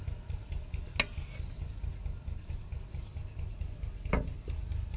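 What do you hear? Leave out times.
Knife blade clicking against a metal plate as hard-boiled eggs are sliced in half.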